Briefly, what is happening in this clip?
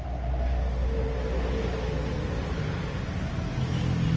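Steady low rumble of road traffic.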